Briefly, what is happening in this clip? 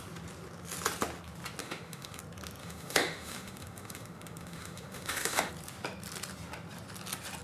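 A cardboard popcorn carton handled and opened by hand, with scattered sharp taps, tears and scrapes.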